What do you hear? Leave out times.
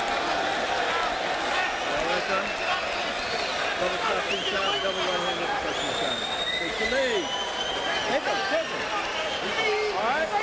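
Boxing arena crowd: many voices talking and shouting over one another in a continuous din.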